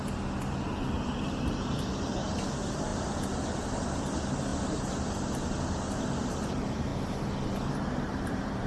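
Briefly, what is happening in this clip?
Steady cabin drone of a jet airliner in flight: engine and rushing-air noise with a constant low hum.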